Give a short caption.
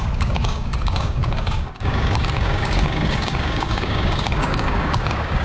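Horse's hooves clip-clopping on an asphalt road as it moves ahead at a steady pace, over a low steady rumble.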